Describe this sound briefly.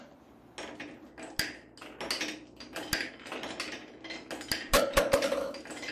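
Glass marbles clattering down a wooden marble run: a quick series of sharp knocks and clicks as they drop through wooden block chutes and zigzag ramps.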